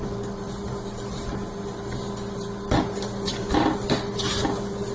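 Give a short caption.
Hands pressing and patting layered balushahi dough on a wooden chopping board.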